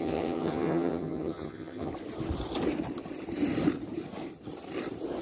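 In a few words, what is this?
snowboard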